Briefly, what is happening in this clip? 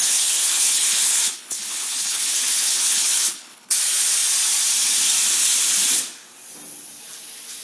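Gravity-feed spray gun spraying primer.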